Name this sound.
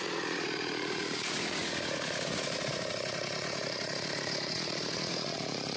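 chainsaw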